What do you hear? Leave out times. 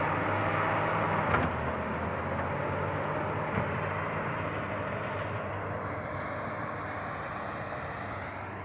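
Bulldozer's diesel engine working hard as it pushes avalanche snow.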